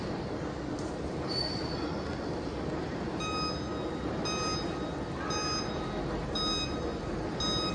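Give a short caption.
Steady heavy rumble of a gyratory crusher and dump trucks at an iron ore crushing plant.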